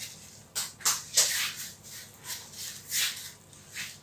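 Small plastic bag of fufu crinkling in short bursts, about six times, as it is handled.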